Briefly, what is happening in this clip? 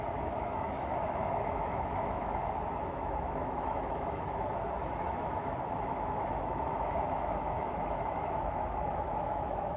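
Kawasaki–CSR Sifang C151A metro train running steadily at speed, heard from inside the car: wheel-and-rail noise with a constant mid-pitched drone.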